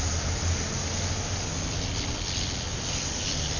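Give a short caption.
Steady road and engine rumble heard inside a moving car's cabin.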